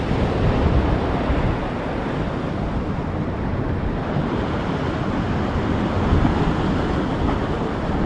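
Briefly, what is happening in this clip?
Ocean surf breaking and washing over the rock ledges, a steady rush of churning water that swells a little louder late on.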